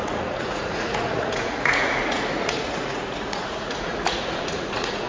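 Table tennis rally: the ball clicking sharply off rackets and table every half second to a second. A short, louder burst of noise comes about one and a half seconds in.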